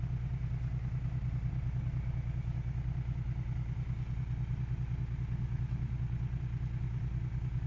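A dump truck's diesel engine idling steadily with an even, rapid throb while the truck sits bogged down in soft sand.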